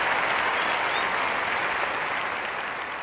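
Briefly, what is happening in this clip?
Audience applauding, gradually fading out.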